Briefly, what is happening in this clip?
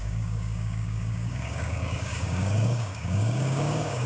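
6.2-litre V8 diesel of a K5 Blazer idling.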